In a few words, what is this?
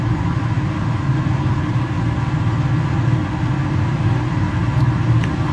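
rumble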